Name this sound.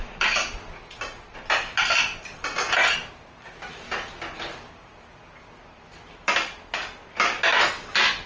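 cutlery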